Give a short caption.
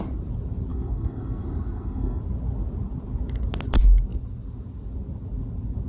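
Steel fingernail clipper snipping through a cat's claws.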